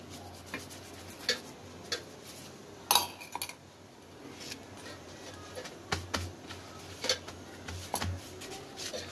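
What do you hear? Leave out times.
A metal spoon clinking against a small steel bowl of ghee in scattered, irregular taps while ghee is spread on rotis, over a faint steady low hum.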